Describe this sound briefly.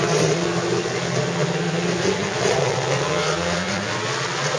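Several racing motorcycles accelerating out of a tight bend one after another, their engines overlapping, each rising in pitch and dropping back repeatedly as they change up through the gears.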